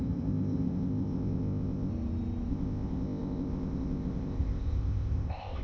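Pickup truck engine pulling hard under heavy throttle, heard from inside the cab as a loud drone at one steady pitch that drops away about four and a half seconds in, as the throttle is let off.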